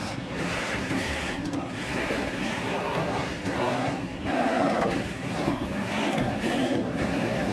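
Open-top freight wagons rolling slowly past, their steel wheels rumbling and rattling on the rails in a continuous, uneven noise.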